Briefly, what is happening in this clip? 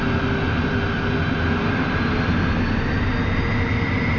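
Beechcraft Premier 1A's twin Williams FJ44 turbofan engines heard from inside the cockpit: a steady rumble with a thin whine that rises slowly in pitch as thrust comes up to start the taxi.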